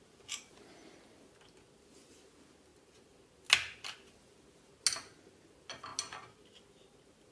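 Sharp clicks and short rattles of a small plastic iPhone charger casing being worked apart with a thin metal rod. A couple of faint clicks come first, then louder clicks about three and a half, five and six seconds in.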